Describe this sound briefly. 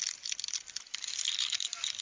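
Small stiff brush scrubbing metal oil can parts in a plastic tub of degreaser.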